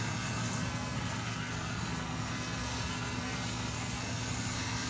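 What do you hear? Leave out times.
Large diesel farm machinery running steadily: a loud, even engine drone with a low hum that holds unchanged.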